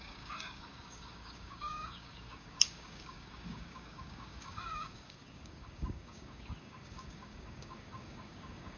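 Roosters giving short clucking calls, one every couple of seconds, with a single sharp click about two and a half seconds in.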